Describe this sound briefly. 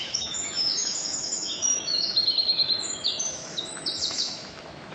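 Songbirds singing, several at once: a continuous chorus of high chirps, rapid trills and short whistled phrases, some falling in pitch.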